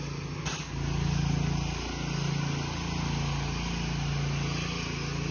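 Pressure washer's engine running steadily while the wand sprays chemical pre-treatment onto concrete, with a brief break in the sound just under a second in.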